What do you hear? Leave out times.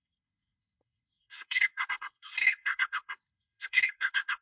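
Teetar (francolin) calling: two short notes.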